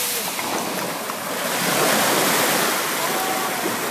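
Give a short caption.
Small waves breaking and washing up a sandy, shelly beach.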